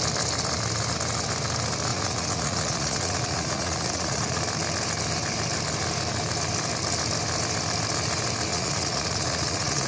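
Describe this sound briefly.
Pro Mod drag race car's V8 engine idling steadily.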